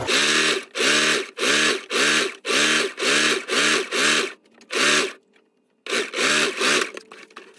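Singer sewing machine run in short, even spurts, about two a second, its motor whirring up with each spurt as a top-stitch seam is sewn. There is a brief pause about five and a half seconds in.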